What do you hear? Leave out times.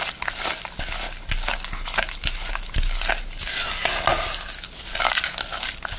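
Silicone spatula stirring tapioca starch and black cocoa powder into hot brown sugar syrup in a stainless steel pot: many small irregular clicks and scrapes as the starch is worked into a stiff dough.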